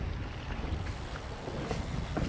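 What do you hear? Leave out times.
Fat bike riding along a leaf-covered dirt trail, tyres rolling over leaves and roots with the bike rattling and knocking, under heavy wind noise on the microphone.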